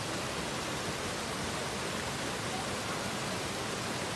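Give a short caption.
Small waterfall and rock cascade, water falling over boulders into a shallow pool: a steady, even rush of water.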